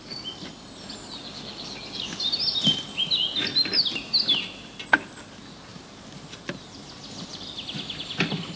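Birds singing, with bursts of quick high chirps in the first half and a trill later on, over a steady outdoor background. A few sharp knocks cut in, the loudest one near the end.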